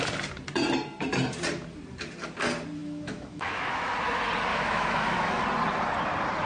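A string of short clicks and knocks at a chrome two-slot toaster. About three seconds in it cuts to a steady rush of road traffic as a car passes.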